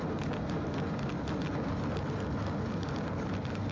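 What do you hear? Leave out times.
Steady loud rumble of a small rail vehicle rolling along old track, with a low hum under a dense clatter of the wheels on the rails.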